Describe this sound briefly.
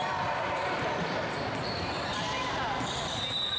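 Basketball bounced on a hardwood gym floor at the free-throw line, over steady crowd chatter and voices in the gym.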